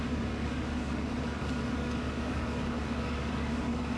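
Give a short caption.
Kubota Grand L 4760 tractor's diesel engine running steadily under load, driving a front PTO snowblower, heard from inside the closed cab.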